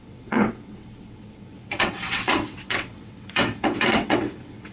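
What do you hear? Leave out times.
Kitchen clatter while cooking flour tortillas: knocks of a wooden rolling pin on the counter and a spatula scraping and knocking on a griddle as a tortilla is flipped.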